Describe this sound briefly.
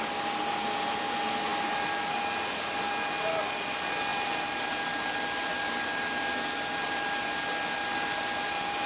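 Jet engine taken from a Vulcan bomber, running at a steady speed with a loud rush and a steady whine.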